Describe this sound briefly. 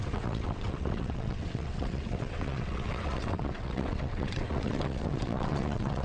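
Heavy wind buffeting on a camera microphone mounted on a downhill mountain bike at speed, over the rumble and rattle of the bike on a rough dirt trail.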